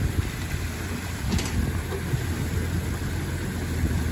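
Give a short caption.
Bobcat E35 mini excavator's diesel engine running steadily, with water rushing through the opening in the beaver dam.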